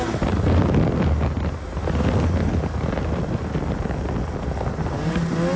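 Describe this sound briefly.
A 1999 Arctic Cat ZR 500 snowmobile's rebuilt two-stroke twin engine under way, its pitch rising and falling with the throttle.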